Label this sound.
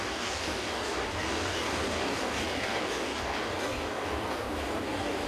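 freight train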